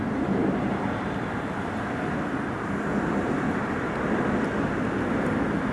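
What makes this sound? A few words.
train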